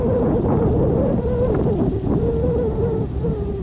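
Wind buffeting the microphone with a low rumble, over a steady wavering tone that sinks slowly in pitch.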